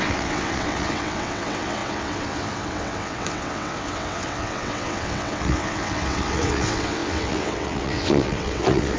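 A steady low hum, then near the end two sharp clicks about half a second apart as the front door of a Mercedes-Benz A-Class is unlatched and pulled open.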